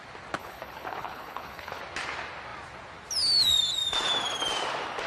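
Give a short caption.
Fireworks display.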